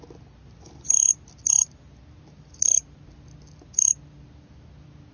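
A 곰귀뚜라미 cricket singing at 23 °C: four short, high-pitched chirps spaced unevenly about half a second to a second apart.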